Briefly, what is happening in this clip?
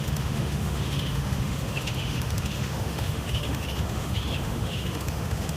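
Muscovy ducklings peeping.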